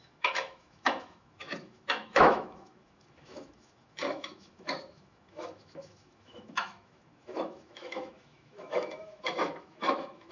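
Hex key turning out the 4 mm Allen head screws at the base of a dry scroll pump's cowling: a string of short scraping, rasping strokes, uneven and coming closer together near the end.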